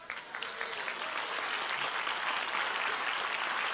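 Lecture audience applauding, starting with a few scattered claps and quickly filling in to steady clapping.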